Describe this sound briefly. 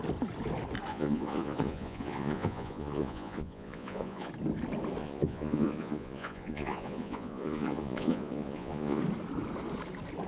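Kayak paddle strokes splashing and dipping into river water, repeating irregularly, with wind rumbling on the microphone.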